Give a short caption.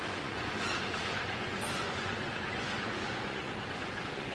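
Freight train's diesel locomotive running with a steady engine rumble, sounding its air horn in five blasts.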